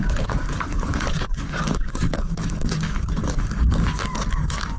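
Footsteps on dirt and gravel with cloth rustling as several people walk, an irregular run of crunches and small clicks.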